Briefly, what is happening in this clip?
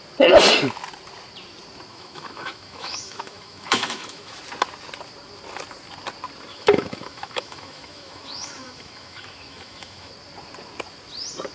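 Insects buzzing steadily at a high pitch, with a few short rising chirps. Against it come handling noises as fresh banana stem is wrapped and pressed.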